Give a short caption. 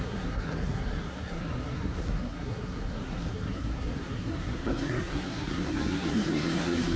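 City street ambience: a steady rumble of road traffic, with people's voices talking nearby at times.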